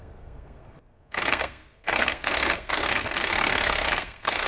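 Impact wrench hammering in five bursts, the longest over a second, starting about a second in. It is driving the forcing screw of a three-jaw puller to press the pinion flange off a Ford 8.8 rear differential.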